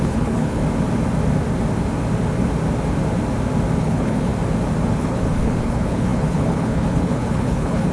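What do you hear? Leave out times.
Steady low rumbling noise that holds at one level without change throughout.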